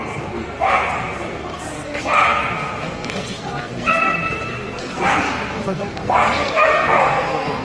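A dog barking in short repeated yips, about one a second, echoing in a large hall. About halfway through comes a short, steady, high-pitched tone lasting under a second.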